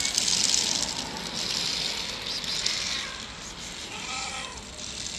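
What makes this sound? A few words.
cat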